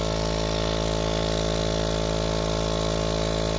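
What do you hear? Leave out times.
A motor running steadily close by, an even, unchanging mechanical drone with no change in speed.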